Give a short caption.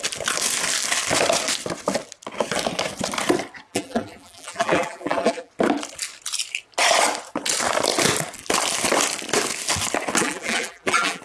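Plastic wrapping being torn and crinkled off sealed trading-card hobby boxes.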